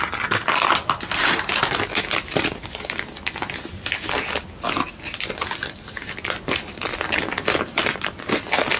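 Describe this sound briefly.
Clear plastic packaging crinkling and crackling as packets of silicone resin molds and a vinyl zip pouch are picked up and handled.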